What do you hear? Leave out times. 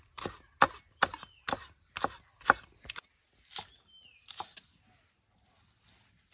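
Chinese cleaver chopping vegetables on a thick round wooden chopping block. A steady run of knocks through red chillies comes first.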